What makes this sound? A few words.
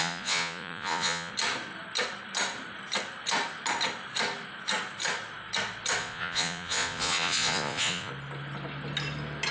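mechanism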